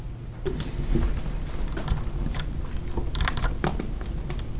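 Irregular light clicks of a computer mouse being clicked and handled, with a few keyboard taps, coming in small clusters.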